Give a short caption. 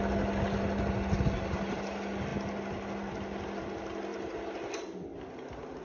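Electric drive motors and gearboxes of a 1/16 scale Maus RC tank whining steadily.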